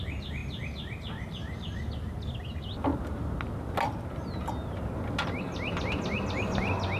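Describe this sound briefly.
Songbirds singing: about seven fast trilled phrases, each a quick run of short, evenly spaced notes, over a faint background hiss, with a few sharp clicks scattered through.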